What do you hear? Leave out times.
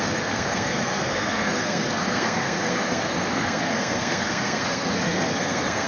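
Small waterfall cascading over rocks into a mountain stream: a steady, unbroken rush of water.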